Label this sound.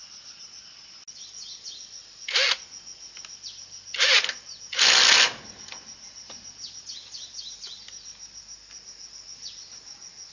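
power tool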